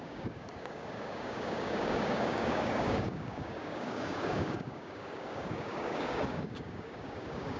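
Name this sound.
rushing noise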